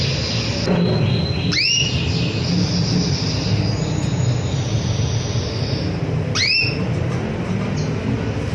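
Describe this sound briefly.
Female canary calling for a male.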